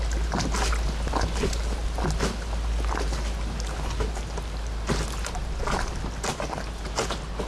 Strzeszynskie Lake, Poznan suburbia - boats in the wind
small, fiberglass boats thumping in the wind at makeshift piers. (sony d50)